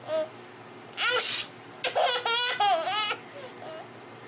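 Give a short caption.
Baby laughing in three bouts, each starting with a sharp breathy gasp and running into a quick string of high, pitched laugh syllables.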